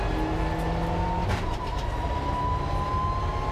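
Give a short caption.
A Mitsubishi Lancer Evolution IX rally car's turbocharged 2.0-litre four-cylinder engine, heard from inside the cabin at full effort. The engine note climbs through each gear and drops sharply at the shifts, with several sharp cracks along the way.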